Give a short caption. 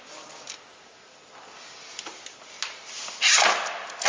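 Piston and ring compressor knocking into a cylinder liner as the piston is driven home: a few light metal clicks.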